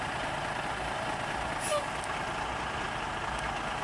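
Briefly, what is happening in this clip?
Semi truck's diesel engine idling steadily, with a few light clicks over the top.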